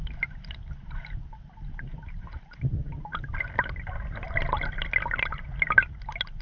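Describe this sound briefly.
Water gurgling and sloshing over a camera held under the surface, heard muffled with a low rumble. The sound comes and goes in surges as the camera moves through the water.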